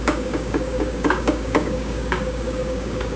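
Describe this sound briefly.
Tarot cards being handled.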